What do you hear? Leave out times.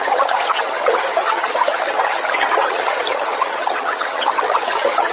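Running water trickling and babbling steadily, like a small stream, with many small splashing ticks.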